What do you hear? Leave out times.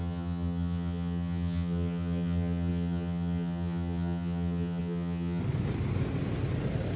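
A motor vehicle engine running in the background.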